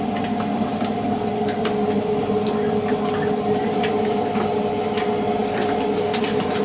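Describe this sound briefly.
A steady mechanical or electrical hum, with a few faint, scattered ticks and clicks.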